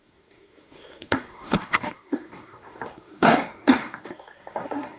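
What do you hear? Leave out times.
Electric food processor running as it kneads flour, yeast, egg and oil into donut dough, with a steady motor hum.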